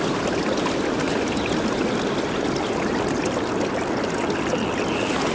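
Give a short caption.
Steady, even rushing noise like running water.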